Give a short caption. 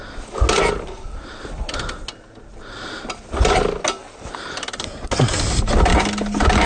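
A dirt bike being kick-started without catching.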